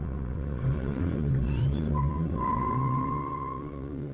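Dodge Viper RT/10's V10 engine revving and pulling hard on a launch, its pitch swinging up and down early on. From about two seconds in, a steady high tire squeal lasts for over a second.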